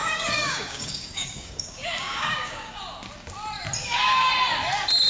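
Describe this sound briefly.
Basketball game sounds on a hardwood gym floor: a ball dribbling and many short high sneaker squeaks as players run, with shouts from players and spectators.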